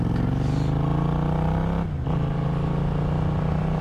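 Yamaha MT-07's parallel-twin engine pulling under acceleration, rising in pitch for about two seconds. It dips briefly and drops in pitch as it shifts up a gear, then pulls on steadily over a rush of wind.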